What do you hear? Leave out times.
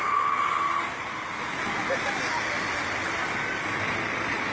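Loud, steady street din of minibus engines and a crowd of many voices talking and calling at once.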